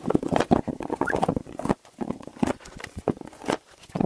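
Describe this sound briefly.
Thin divider panels knocking and clattering against the sides and slots of a wooden drawer box as they are set in by hand and shifted, in quick irregular taps with short pauses between.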